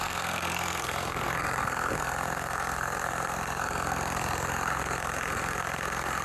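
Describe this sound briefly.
A handheld LEGO electric motor driving a two-cylinder LEGO vacuum engine through a gear, running steadily to work olive oil into the freshly lubricated cylinders.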